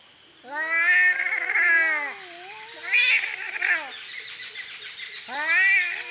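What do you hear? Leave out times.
Two domestic cats yowling at each other in a fight standoff: about six long, wavering caterwauls that rise and fall in pitch, one after another with short gaps between.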